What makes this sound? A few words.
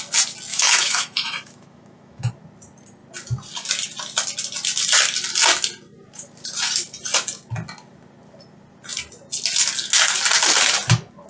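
card pack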